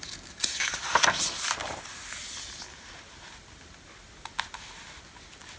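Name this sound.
book page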